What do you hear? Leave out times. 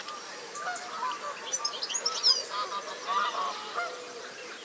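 A flock of Canada and greylag geese honking and calling on and off.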